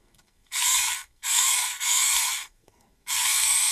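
Small pistol-grip hobby drill with a fine twist bit drilling a hole through a plastic model kit part, run in four short bursts with a high motor whine that rises and falls in pitch in each burst.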